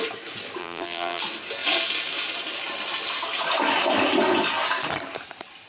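Toilet flushing: a rush of water that swells about three and a half seconds in and tapers off near the end.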